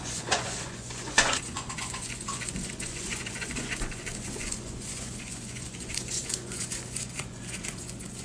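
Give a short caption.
Skinny pig (hairless guinea pig) rummaging in and eating dry hay: irregular rustles and crackles of stiff hay stalks and paper bedding, with small crunching clicks from chewing.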